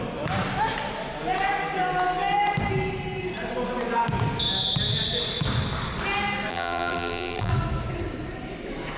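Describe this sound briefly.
Indoor volleyball being played: sharp hits of the ball and thuds on the hardwood court, with players' voices and calls echoing around the gym throughout.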